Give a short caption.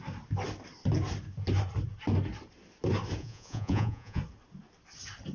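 Rottweilers at play.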